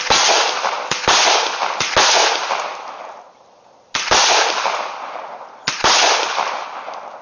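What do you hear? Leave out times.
JP Enterprises GMR-15 9mm pistol-caliber carbine firing eight single shots of 124-grain ammunition at a slow, uneven pace, each shot trailing off in echo. A short metallic ring, a steel target plate being hit, sounds just after the first shot.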